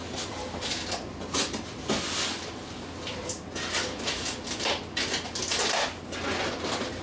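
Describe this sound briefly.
Packing tape being peeled and pulled from a styrofoam packing block.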